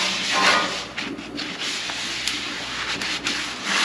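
Folded paper towel held in tongs being rubbed back and forth across the oiled steel top of a hot Blackstone griddle, a rough, uneven scrubbing over a steady hiss as the oil is spread to season the surface.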